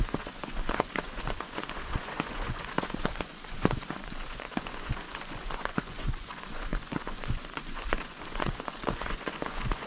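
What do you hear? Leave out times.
Steady rain falling.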